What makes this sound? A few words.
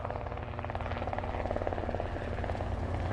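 helicopter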